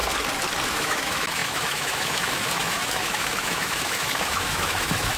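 Water gushing steadily from several PVC taps into seafood holding tanks, splashing into the water below.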